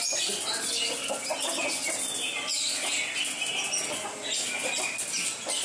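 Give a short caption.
Roosters and chickens clucking and calling.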